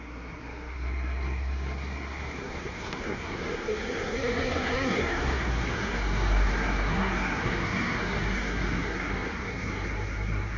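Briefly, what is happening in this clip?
Northern passenger train passing through the station: a low engine drone under a whine that rises.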